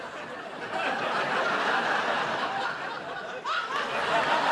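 Studio audience laughing throughout, with a short rising whoop from the crowd about three and a half seconds in.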